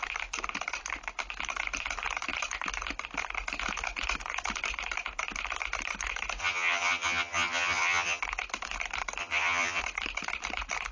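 Fast, continuous typing on a Varmilo Minilo75 HE keyboard: magnetic (Hall-effect) linear switches under PBT Cherry-profile keycaps, in an aluminium-plate, tray-mount case. The keystrokes sound as a dense run of sharp clicks that stops right at the end.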